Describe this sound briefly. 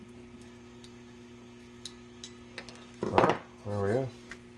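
Scattered light clicks and ticks of small hand tools chipping hardened, brittle old rubber cord off a metal television part, over a steady electrical hum.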